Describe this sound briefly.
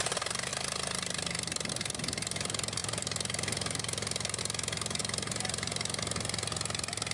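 Antique Standard biplane's in-line piston engine catching after the propeller is swung by hand.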